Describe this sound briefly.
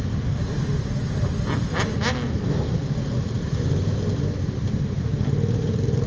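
A large group of motorcycles, cruisers and sport bikes, riding slowly past in a procession, engines running at low revs in a dense, steady rumble, with a few short revs that rise and fall.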